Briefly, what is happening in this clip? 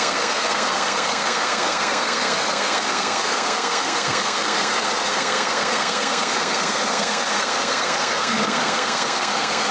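Spirit box scanning through radio frequencies, giving out a steady hiss of static.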